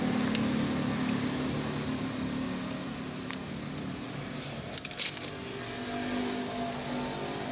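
An engine running steadily, its low hum easing off a little and then swelling again near the end, with a few short clicks, a cluster of them about four and a half seconds in.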